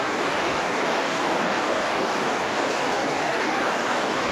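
Loud, steady rush of river water pouring over a low weir into churning white water below, with faint voices now and then.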